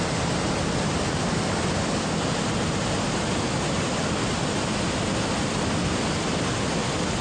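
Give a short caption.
Steady rush of water from a waterfall and the fast-flowing stream below it.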